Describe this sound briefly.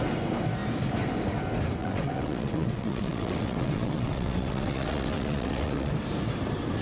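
A four-car JR Kyushu 817 series electric train passing close over a level crossing, its wheels clattering over the rail joints.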